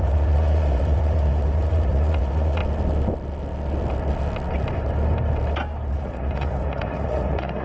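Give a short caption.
UTV engine running under way, a steady low drone, with frequent small clicks and knocks from tyres on gravel and the rattling chassis.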